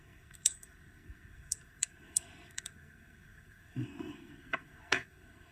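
Scattered sharp plastic clicks and taps as hands handle a DJI Osmo Action 3 action camera and its accessory, about eight in all, with a brief duller knock about three and a half seconds in.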